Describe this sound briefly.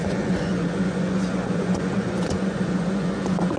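A steady low hum, with scattered crinkles, taps and rustles of plastic wrap and paperboard as an Apple Watch box is unwrapped and slid open.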